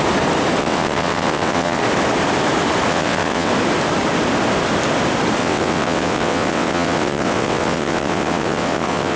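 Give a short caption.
Floodwater of the overflowing Mad River rushing across a paved street, a loud, steady torrent of churning water.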